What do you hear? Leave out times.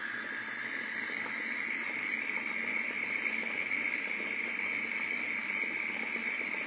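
Whine of a small vehicle's two 14.8 V DC motors, spun up by PWM from low to high.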